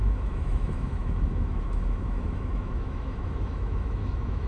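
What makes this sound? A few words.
jet engine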